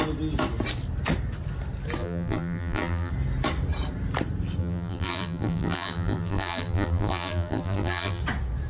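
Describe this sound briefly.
Heavy knife chopping parrot fish into pieces on a wooden log block.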